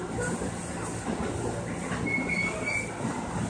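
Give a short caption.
Electric commuter train running, heard from inside the passenger car: a steady rumble and hum of the moving car.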